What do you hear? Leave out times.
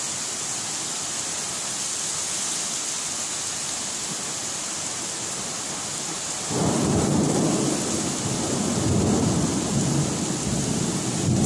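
A steady downpour of heavy rain.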